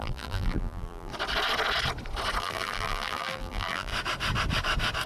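Small fine-toothed hand saw cutting through a block of cottonwood bark in quick back-and-forth strokes, with a short pause about half a second in.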